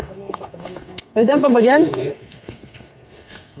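A short spoken exclamation about one and a half seconds in, over a steady high-pitched insect drone, with a few faint ticks and one click just before the voice.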